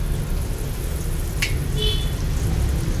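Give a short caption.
Steady low roar of an LPG gas burner firing under a large steel wok.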